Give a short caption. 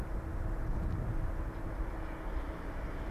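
Jet airliner engines at an airport.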